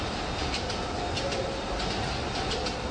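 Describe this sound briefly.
Container ship's main engine, a large slow-speed two-stroke marine diesel, running at sea, heard up close at its cylinder tops: a loud, steady engine-room din with a constant clatter of quick clicks.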